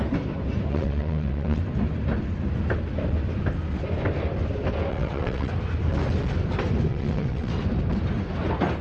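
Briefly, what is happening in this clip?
A cut of covered hopper cars being shoved slowly past at close range, the wheels clicking and clanking irregularly on the rails over a low rolling rumble.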